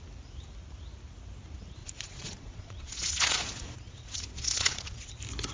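Thin, still-damp outer bark of a birch being peeled and torn off by hand: quiet for about two seconds, then several short ripping rasps, the loudest about halfway through.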